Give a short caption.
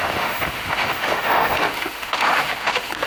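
Mountain bike riding fast down a rough dirt trail: a steady noise of tyres on dirt and rushing air, with frequent sharp knocks and rattles as the bike goes over bumps.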